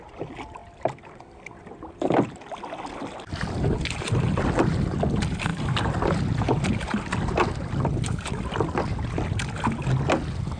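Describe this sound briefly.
Rowing boat under way: irregular knocks of the oars working in their rowlocks, with water splashing.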